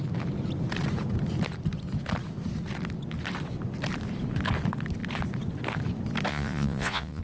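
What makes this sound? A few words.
footsteps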